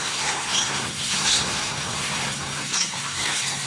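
Water from a shower hose splashing onto a wet husky's coat and the tiled floor, with several short high-pitched squeaks over the spray.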